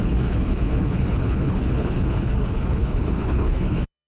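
Car driving fast on a highway, heard from inside: steady, loud road and wind noise that cuts off suddenly near the end.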